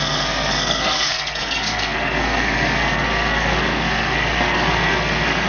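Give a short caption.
Massey Harris 744 tractor engine running steadily, driving a circular saw bench by flat belt.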